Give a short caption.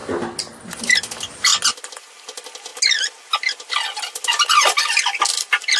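Close-up eating sounds: a metal spoon clicking and scraping on a plate and the wet clicks and smacks of chewing rice, many small crackles in quick succession.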